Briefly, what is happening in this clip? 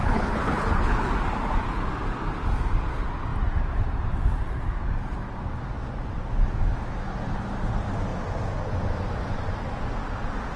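Street traffic noise.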